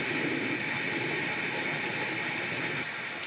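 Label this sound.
hiss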